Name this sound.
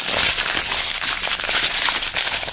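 plastic bag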